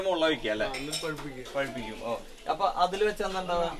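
People talking, with a few faint clinks.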